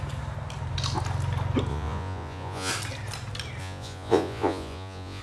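People eating at a table: soup slurped from a bowl, with chewing, and two short knocks near the end like chopsticks against porcelain bowls. A low steady hum runs underneath and fades about halfway through.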